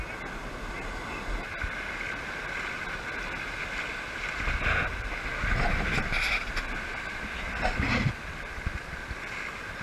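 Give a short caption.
Ocean surf washing through the shallows, with wind buffeting the microphone.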